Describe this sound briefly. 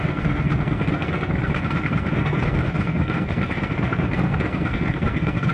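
Passenger train hauled by a diesel locomotive running at speed, heard from an open coach window: a steady drone of engine, wheels on rail and rushing air that barely changes.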